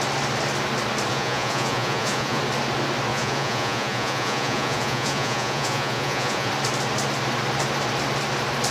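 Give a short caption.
Steady hiss of room fans and air conditioning running, with a constant low hum underneath.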